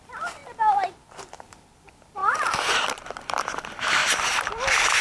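Rustling and scraping of a hand handling the camera right against its microphone, starting about two and a half seconds in, after a quiet stretch broken by brief faint voice sounds.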